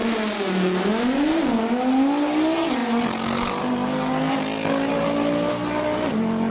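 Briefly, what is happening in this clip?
Drag-racing cars launching and accelerating away down the strip.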